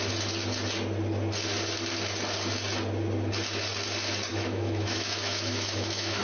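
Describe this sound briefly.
Electric welding arc crackling and sputtering in runs with short breaks as steel is welded.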